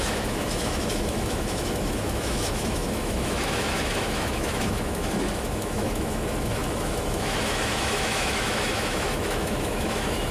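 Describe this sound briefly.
Series 661 diesel-electric locomotive running along the line, heard from its cab: a steady, loud engine drone mixed with the noise of the wheels on the rails.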